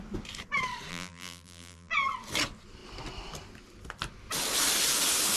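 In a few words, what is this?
gull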